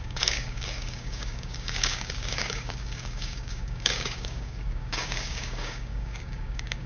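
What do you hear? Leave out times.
Foil trading-card pack wrapper being torn open and crinkled, in several short crackly bursts over a faint steady low hum.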